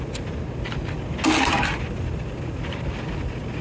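Hand trowel working wet mortar into the joints between bricks: a few faint clicks and one short scrape about one and a half seconds in.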